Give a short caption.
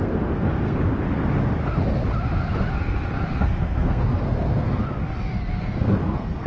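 Wind rushing over an action camera's microphone in a tandem paraglider's flight: a steady, heavy low buffeting rumble.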